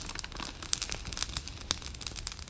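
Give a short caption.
Wood campfire crackling, with many irregular sharp snaps.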